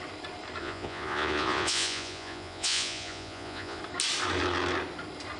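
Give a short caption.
Building-site tool noise: knocks and clatter.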